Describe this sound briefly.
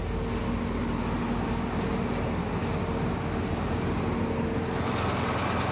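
Zmaj 170 combine harvester running steadily under load while harvesting soybeans.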